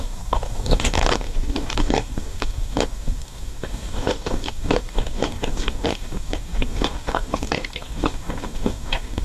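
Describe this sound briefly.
Close-up chewing and biting of chocolate-coated cream-filled confections: a run of small wet clicks and crackles of the thin chocolate shell.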